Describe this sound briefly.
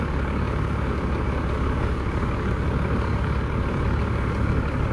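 Diesel engines of Caterpillar 966 wheel loaders running under load as they lift a crawler tractor.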